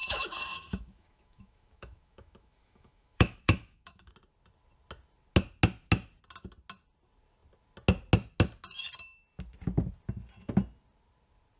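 Series of sharp metallic knocks, in clusters of two to five with a brief ring after the strongest ones, as an old suspension tube is rammed down over a motorcycle's steering stem onto a tapered roller bearing. The blows drive the bearing's interference fit down onto the stem until it seats on the dust seal.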